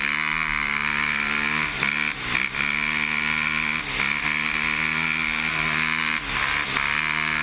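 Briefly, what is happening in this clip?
Can-Am ATV engine running hard under load.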